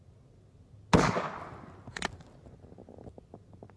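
One shot from a Ruger Single Six single-action .22 revolver about a second in, its report ringing away for most of a second, then a second sharp crack a second later. Near the end come a few light metallic clicks as the hammer is cocked for the next shot.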